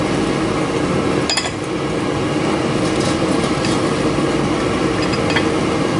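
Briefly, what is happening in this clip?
A plastic spatula scraping and clicking against an air fryer's perforated nonstick basket as cooked kababs are lifted out, a scattered handful of sharp clicks over a steady fan hum.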